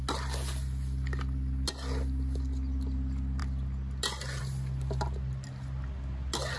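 Metal spatula stirring fish heads and curry paste in a wok, striking the pan with a sharp clank about every two seconds, over a steady low hum.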